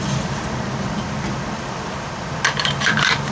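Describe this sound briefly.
Sharp metal clicks and clacks as an AR-15 lower receiver is fitted onto its upper receiver.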